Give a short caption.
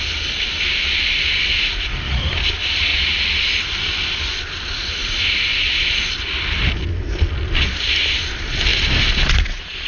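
Wind rushing over the camera microphone during a descent under an open parachute canopy: a low buffeting rumble with a steady high hiss that drops away briefly a few times.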